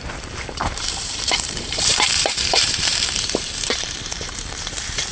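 Diced sheep tail fat sizzling as it melts in a steel sac pan over a wood fire. A metal spoon stirs it, with a few sharp clicks. The sizzle swells about one and a half seconds in.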